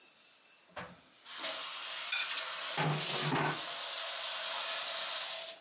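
Kitchen tap running into a stainless-steel sink, with a few knocks and clinks of dishes; the water starts about one and a half seconds in and cuts off just before the end.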